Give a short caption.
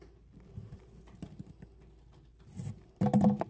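Foam packing peanuts rustling and knocking about in a cardboard box.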